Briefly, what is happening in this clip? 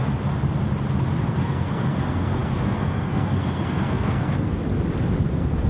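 Wind buffeting the microphone and water rushing along the hull of a sailing yacht under way, over a steady low drone.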